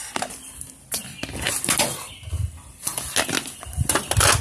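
Handling noise of a plastic cat anatomy model toy being moved about: scattered clicks and rustles, with a couple of light knocks.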